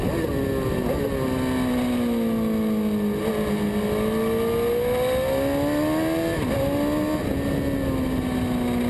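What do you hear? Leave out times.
Racing motorcycle engine at speed on track, its pitch climbing as the bike accelerates and falling away as it slows for corners, several times over, with a constant rush of wind noise on the camera.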